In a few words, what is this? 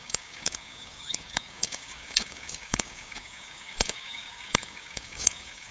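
furniture panels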